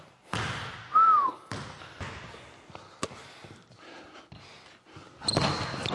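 A basketball bouncing on a hardwood gym floor, with a single sharp sneaker squeak about a second in. Near the end comes a busier, louder run of bounces and shoe scuffs as play starts up again.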